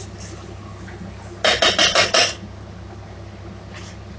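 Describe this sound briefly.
Kitchenware clattering as a pot and utensils are handled.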